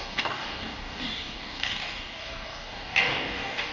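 Mobile phone keys being pressed by hand: a handful of short, irregular clicks, the clearest about three seconds in.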